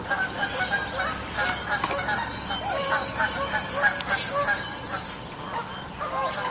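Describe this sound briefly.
A flock of Canada geese and tundra swans calling on the water: a steady chorus of overlapping honks, with three louder, sharper calls standing out.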